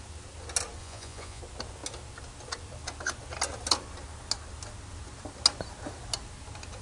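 Scattered faint, irregular clicks of small metal parts: a carburetor choke rod being spun onto the threaded end of the choke's bimetal coil and its end set against the adjuster hole, during choke adjustment. The clicks sit over near-silent room tone.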